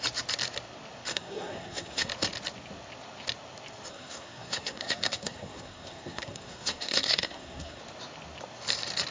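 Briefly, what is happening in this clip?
Small wooden model trebuchet's winch being hand-cranked to draw the throwing arm down, with irregular clusters of quick clicks and scraping of wood and string.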